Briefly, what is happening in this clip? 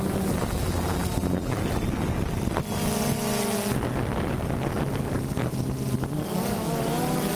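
Quadcopter drone's electric motors and propellers whirring steadily, the pitch shifting up and down as the throttle changes.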